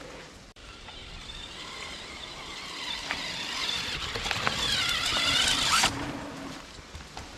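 Mountain bike rolling fast over a dirt trail: a steady rasp of tyres on gravel with wind on the microphone. Around the middle a high whine wavers up and down for about two seconds.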